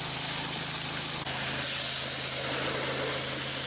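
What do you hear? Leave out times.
A dredge water-pump engine running steadily, with water hissing from a pressure nozzle and pouring from a pipe outlet into a gravel hole.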